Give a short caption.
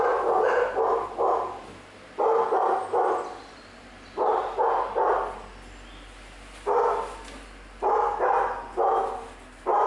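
A dog barking repeatedly in quick runs of several barks, with short pauses between the runs.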